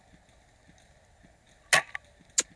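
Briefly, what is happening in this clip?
Airsoft guns firing: scattered sharp single snaps over a quiet field.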